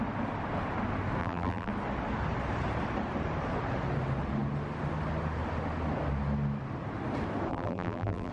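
Steady road-traffic noise with the low hum of vehicle engines idling and passing.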